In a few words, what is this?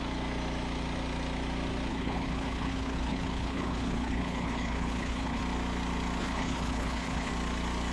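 sawmill engine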